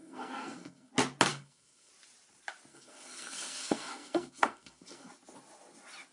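Cardboard phone boxes and phones being handled on a tabletop: two sharp knocks just over half a second in, a sliding, rubbing hiss, then more knocks as the boxes are set down.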